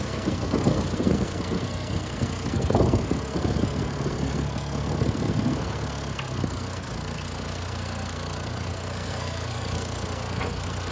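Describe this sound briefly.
Datsun FG105 forklift's LPG-fuelled engine running.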